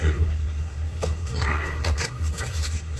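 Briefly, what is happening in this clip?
Scissors cutting leather: a scatter of faint short snips and scratchy rustles as the edge is trimmed, over a steady low hum.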